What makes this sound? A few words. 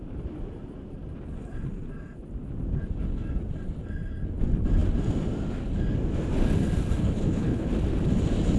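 wind noise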